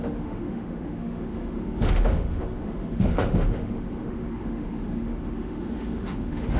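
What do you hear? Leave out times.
Funicular car running on its track: a steady low rumble with a hum from the drive, broken by several clunks and rattles of the car.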